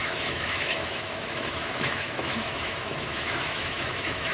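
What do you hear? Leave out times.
Onion-tomato masala with garlic-ginger paste and freshly added chopped green chillies sizzling in hot oil in a metal wok, stirred with a wooden spatula.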